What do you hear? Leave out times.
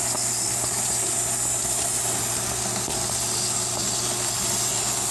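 N scale model freight train running on the layout's track.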